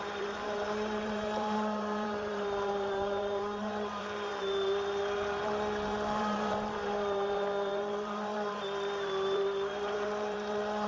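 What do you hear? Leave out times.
Water-cooled brushless electric motor of a radio-controlled model boat whining at a steady pitch.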